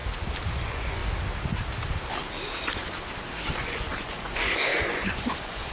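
Two dogs, an adult Great Pyrenees and a brown dog, playing on grass: faint scuffling of paws and bodies, with a few light clicks and one short rushing noise about four and a half seconds in.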